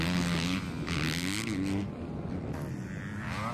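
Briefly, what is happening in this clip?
Motocross dirt bike engines revving on the track, the pitch rising and falling with each throttle blip and gear change as bikes pass.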